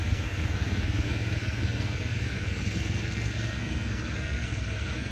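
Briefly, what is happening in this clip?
A small engine running steadily at low revs.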